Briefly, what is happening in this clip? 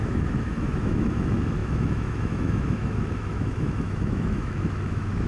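BMW F850GS Adventure's parallel-twin engine running as the bike pulls away and accelerates.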